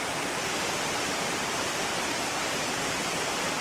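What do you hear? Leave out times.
Tall waterfall rushing steadily, a dense, even roar of falling water.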